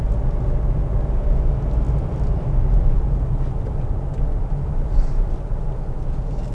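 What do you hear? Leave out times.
Cabin noise of a Mitsubishi L200 pickup on the move: its 2.5-litre DI-D four-cylinder turbodiesel running under a steady low road and tyre rumble.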